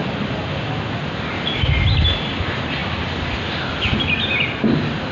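Felt-tip marker squeaking on a whiteboard as a word is written: a few short, high squeaks in clusters, with soft knocks of the marker on the board, over a low steady background hum.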